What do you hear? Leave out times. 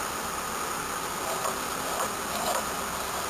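Irregular light clicks and taps, about ten of them, as two pinned cutout gear discs are turned by hand and their teeth catch and slip past each other, over a steady background hiss.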